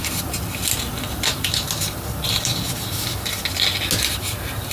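Paper rustling and crinkling as patterned paper with adhesive tape on the back is wrapped around a small chipboard cylinder and pressed down by hand, with a few light clicks, the sharpest about one and a half seconds in and about four seconds in.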